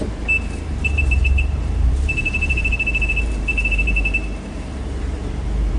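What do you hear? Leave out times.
Parking-distance sensor beeping in two runs of short, high-pitched beeps that quicken until they almost merge, the sign of the car closing in on an obstacle. Underneath is the low rumble of the Mazda MX-5's four-cylinder engine at crawling speed.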